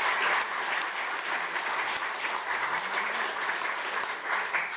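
Audience applauding, a dense spread of many hands clapping that begins to die away near the end.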